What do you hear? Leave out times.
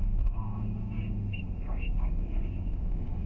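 Steady engine and road noise inside a moving car's cabin, with indistinct speech over it.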